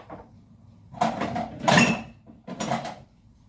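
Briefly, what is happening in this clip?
Dishes being washed by hand at a sink.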